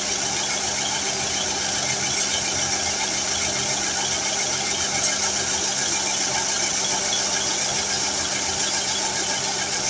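Two coupled Class 159 diesel multiple units standing with their underfloor Cummins diesel engines idling: a steady, even hum that does not change.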